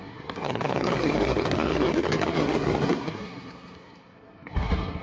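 Daytime fireworks: a dense run of rapid crackling bangs for about three seconds that fades away, then one loud bang near the end.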